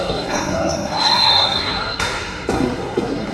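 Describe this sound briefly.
Basketball bouncing on a hardwood gym floor during play, mixed with shouts from players and spectators, echoing around a large gymnasium.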